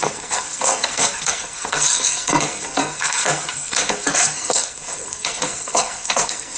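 Slotted wooden spatula stirring and scraping thick, sticky banana halwa with cashews around a nonstick pan, in quick, uneven strokes. The halwa has reached its finished stage, pulling away from the pan as a single mass.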